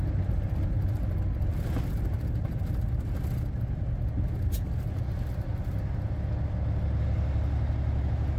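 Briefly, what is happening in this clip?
Volvo VNL780 semi truck cruising on the highway: a steady low diesel engine drone with road and tyre noise.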